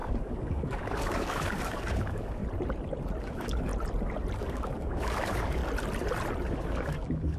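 Underwater water ambience: a steady rushing, gurgling wash of water that swells twice.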